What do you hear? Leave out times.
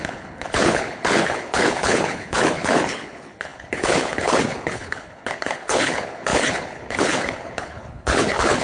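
Competition pistol fired in rapid strings of shots, often in quick pairs.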